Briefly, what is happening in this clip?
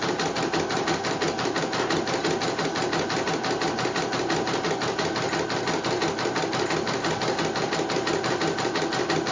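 CNY computerized embroidery machine stitching a design into stabilizer in its hoop, a steady rapid run of needle strokes with the hoop mechanism moving. It is a test run after repair of a machine that came in completely dead.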